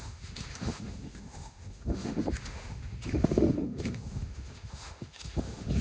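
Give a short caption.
Snow boots walking through wet, sticky mud and puddles, a squelching step again and again at a walking pace.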